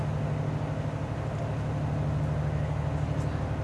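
The cruise boat's engine running steadily, a constant low drone heard from inside the passenger cabin.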